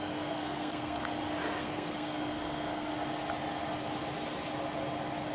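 Steady hiss of air with a faint, even hum from a CPAP-type breathing machine blowing through its hose to a full face mask. It runs smoothly, and the mask makes no leak noises.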